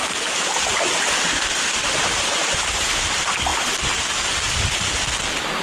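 Steady hiss of rain falling on the creek's surface, with the splashes and drips of a kayak paddle dipping in.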